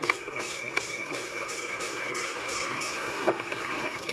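Air compressor running with a steady hum while compressed air hisses through a hose into a 2-litre soda bottle used as an air reservoir. A single click about three and a half seconds in.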